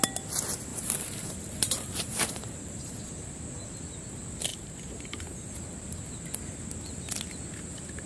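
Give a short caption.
Eggs tapped and cracked on the rim of a clay bowl, a few sharp knocks.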